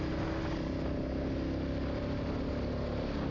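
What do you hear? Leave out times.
Royal Enfield Classic 350's single-cylinder engine running under way, its pitch rising and falling with the throttle.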